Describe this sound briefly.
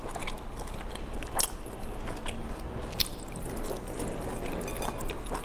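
Close-miked biting and chewing of meat-filled dumplings, with many short, irregular wet clicks and smacks from the mouth.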